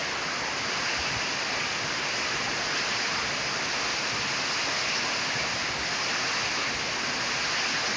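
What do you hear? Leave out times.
Heavy rain pouring down in a strong wind, a dense, steady rushing hiss that holds even with no letup.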